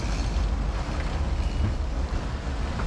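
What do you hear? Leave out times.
Steady wind noise on the microphone over the low drone of a sportfishing boat's engines and water churning at the stern.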